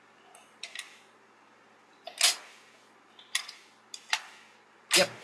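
Hands handling a plastic VHS cassette and its case: a string of sharp plastic clacks and clicks, about six in all, the loudest about two and a half and five seconds in. An electric fan hums faintly and steadily underneath.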